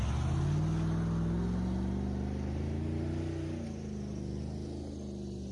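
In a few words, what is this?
SUV engine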